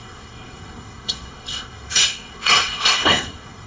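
A metal spoon clinking and knocking against a plate and an aluminium pressure cooker as chopped onions are scraped into the pot. There are about seven sharp, uneven clinks, starting about a second in.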